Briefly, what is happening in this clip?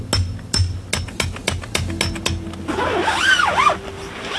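Hammer driving a tent peg into packed dirt.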